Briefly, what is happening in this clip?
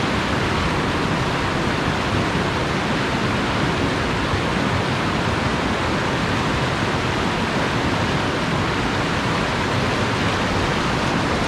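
Small mountain stream rushing over rocks through a run of rapids, a steady rush of water.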